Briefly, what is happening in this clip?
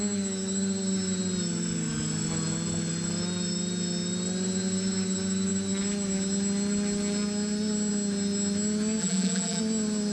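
Quadcopter drone's electric motors and propellers humming steadily as heard from its onboard camera, the pitch wavering up and down with throttle changes. A constant thin high-pitched whine runs alongside.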